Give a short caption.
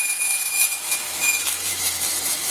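Bandsaw running, its blade cutting a slot into a plastic throat plate fed into it by hand: a steady hiss with a high whine. This is the kerf cut that makes the plate a zero-clearance insert.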